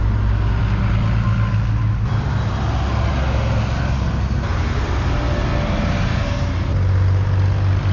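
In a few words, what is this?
tractor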